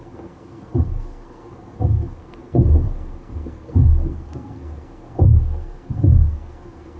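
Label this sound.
kayak hull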